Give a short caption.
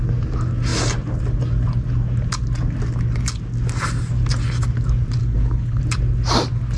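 Close-miked eating: chewing roasted quail, with many short clicks and lip smacks, over a steady low hum.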